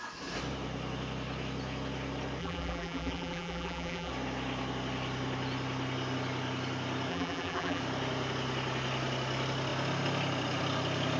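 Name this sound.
tractor engine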